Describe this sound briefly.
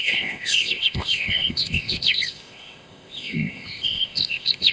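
A dense chorus of small birds chirping and twittering without pause, short high calls overlapping one another.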